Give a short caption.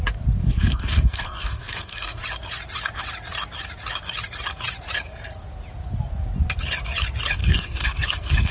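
A machete blade being sharpened on a stone, scraping and rasping in quick back-and-forth strokes.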